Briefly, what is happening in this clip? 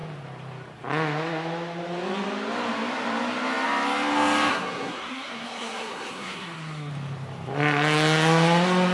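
Rally car engines revving hard through tight corners: the engine note climbs and drops again and again as the driver accelerates, shifts and lifts.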